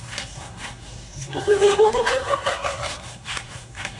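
Hand pepper mill grinding black peppercorns, twisted in short repeated rasping strokes. A brief voice sounds in the middle.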